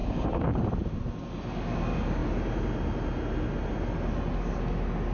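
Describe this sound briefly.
Trane heat pump outdoor unit running in heating mode: a steady hum from the compressor under the rush of the condenser fan.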